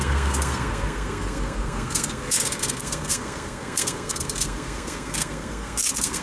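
Paper napkin rubbed over crumpled aluminium foil: scattered dry crinkles and scratches in short clusters, the sharpest a little past two seconds in and again near the end.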